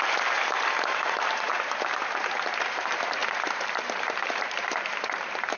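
Tennis crowd applauding at the end of a point: a dense round of clapping that thins out into scattered individual claps and fades away.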